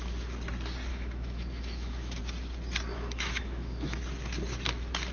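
Cardstock paper petals being handled and pressed by fingers: a handful of short, crisp paper rustles and taps over a steady low hum.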